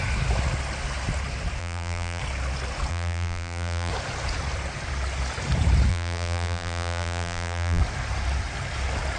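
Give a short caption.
Small waves lapping and washing onto a sandy shore, with a low, uneven rumble underneath that swells now and then.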